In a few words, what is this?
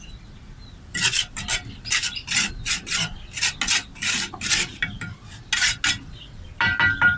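trowel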